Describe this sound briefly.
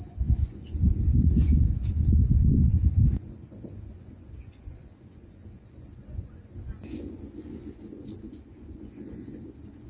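Insects chirring: a steady, high-pitched, fast-pulsing drone.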